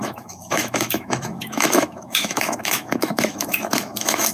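Thin clear plastic bag on a tub of cotton candy crinkling as a hand works in it: a dense, irregular run of sharp crackles that starts about a second in.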